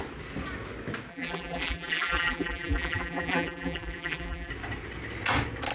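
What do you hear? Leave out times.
Long ratcheting torque wrench and other hand tools being handled: scattered metal clicks and knocks.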